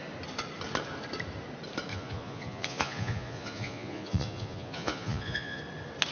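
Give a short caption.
Badminton rally: sharp cracks of rackets striking the shuttlecock at irregular intervals.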